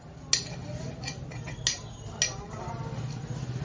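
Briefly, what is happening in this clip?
Screwdriver tip scraping and clicking against the metal bearing seat of a ceiling fan's end cover as it digs out hardened candle wax, in irregular sharp scrapes and clinks. A steady low hum runs underneath.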